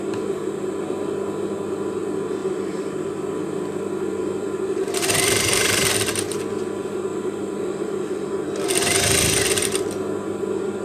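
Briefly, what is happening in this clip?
Industrial sewing machine sewing lace trim onto a garment edge.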